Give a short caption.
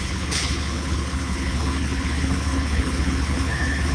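Steady low machinery hum with hiss.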